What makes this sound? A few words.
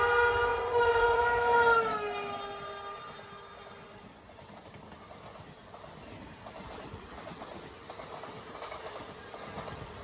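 train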